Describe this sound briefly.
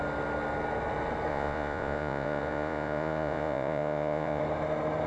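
Snowmobile engine running while the machine is ridden, its pitch shifting with the throttle.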